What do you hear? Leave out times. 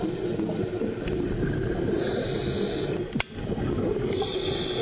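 Muffled underwater rumble picked up through a dive camera's housing, with bursts of bubbling from divers' regulators several times.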